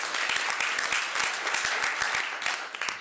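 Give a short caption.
Audience applauding, many hands clapping at once.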